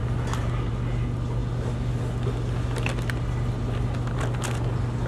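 Steady low room hum with a few faint clicks and light rustles of gloved hands handling a raw pig carcass on butcher paper and a boning knife being set down on it; three clicks come close together about three seconds in, and two more follow a second or so later.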